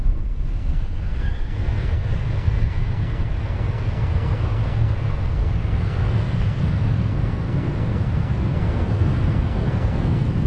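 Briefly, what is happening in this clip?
Boeing 737 twin jet engines at takeoff power on the takeoff roll.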